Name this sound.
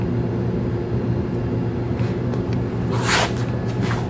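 handling noise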